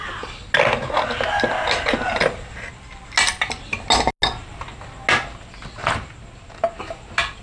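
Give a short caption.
Steel C-clamps being unscrewed and knocked down onto a wooden workbench while the glued wooden block is handled: a string of clicks, clinks and wooden knocks.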